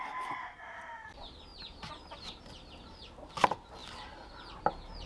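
Chickens clucking, first with a drawn-out call, then with a quick run of short, high, falling chirps about three a second. A few sharp knocks of a knife on a wooden cutting board come through, the loudest just before three and a half seconds in.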